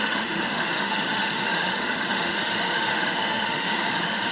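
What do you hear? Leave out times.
A hand-held gas torch fed from a small gas canister, burning with a steady, even hiss as its flame heats a copper tube being brazed onto a refrigerator compressor's charging stub.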